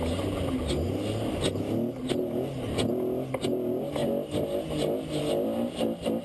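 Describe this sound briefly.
Toyota FJ40 off-road racer's engine heard from inside the open cab, revving up and down as it drives through mud and water.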